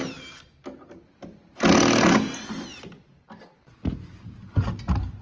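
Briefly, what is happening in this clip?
Cordless drill-driver running in three short bursts, its motor whine rising and falling as it works screws on the bandsaw's lower housing.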